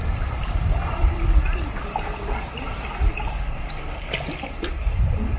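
River water gurgling and trickling around a bamboo raft, with a few light knocks about four to four and a half seconds in.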